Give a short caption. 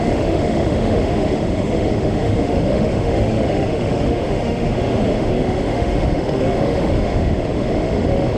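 Wind rushing over a helmet-mounted microphone at road speed, with a motorcycle engine running underneath.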